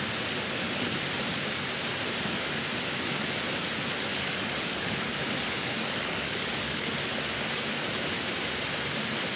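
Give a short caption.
Small waterfall spilling down a rock face, a steady, even rush of falling water with no separate events.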